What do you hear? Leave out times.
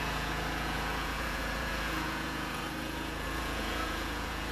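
Riding lawn mower engine running steadily while mowing.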